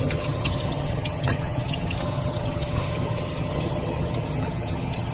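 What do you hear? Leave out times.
Snakehead bites frying in hot oil in a pan.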